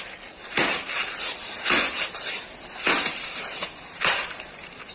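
Two nested baskets holding green mango being beaten, giving four sharp smacks about a second apart. The beating is to crush and break up the mango pieces.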